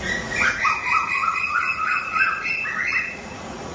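Songbird calling: a quick run of short chirping notes stepping back and forth between a lower and a higher pitch for about three seconds, then stopping, over a steady low background rumble.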